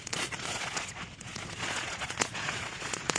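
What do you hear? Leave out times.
Aluminium foil crinkling and crumpling as it is handled and folded by hand. It starts faint.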